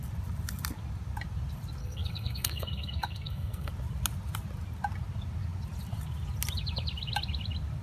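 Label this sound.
bird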